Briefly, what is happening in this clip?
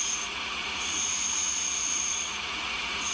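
Cincinnati No. 2 tool and cutter grinder running steadily while a brazed carbide tool is hand-ground against the wheel.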